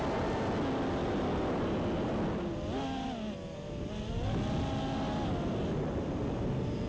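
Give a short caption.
Brushless motors and propellers of a 5-inch FPV quadcopter (T-Motor F40 III 2306 2750KV motors) whining through the onboard camera's microphone, the pitch rising and falling with the throttle.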